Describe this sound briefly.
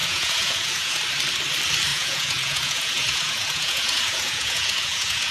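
N-scale model passenger train rolling on its track: a steady hiss of wheels on rail with a low hum underneath.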